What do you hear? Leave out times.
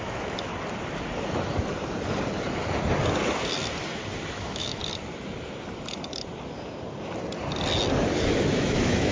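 Small ocean surf washing up a sandy beach, with wind buffeting the microphone.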